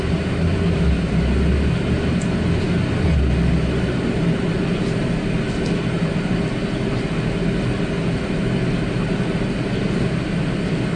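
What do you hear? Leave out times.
Steady humming drone of a running motor, holding several fixed tones.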